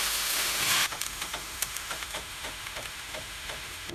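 Noodle stir-fry sizzling in a frying pan, stirred with a wooden spatula. About a second in the loud sizzle cuts off, leaving a faint crackle with scattered light ticks.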